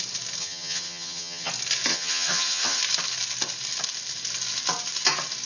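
Chopped garlic sizzling in olive oil in a stainless steel sauté pan, a steady crackling hiss. From about one and a half seconds in, a wooden spoon stirs it and scrapes against the pan.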